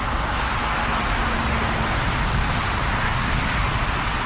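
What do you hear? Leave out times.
Outdoor wind blowing steadily, with gusts rumbling on the microphone.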